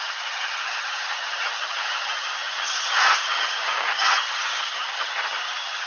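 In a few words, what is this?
truck engine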